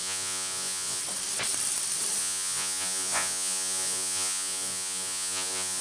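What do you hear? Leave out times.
Diced onion and carrot sticks sizzling steadily in olive oil in a frying pan, with a wooden spatula stirring them and knocking on the pan now and then.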